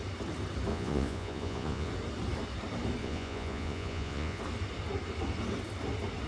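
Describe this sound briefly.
Seoul metro train running, heard from inside the passenger car: the steady running noise of the wheels on the rails and the car body.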